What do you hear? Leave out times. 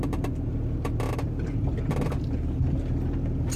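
Old Jeep's engine running as it drives slowly over a rough wooded trail, heard from inside the cab. The engine note rises and falls with the throttle, with sharp knocks and clicks from the vehicle jolting over bumps.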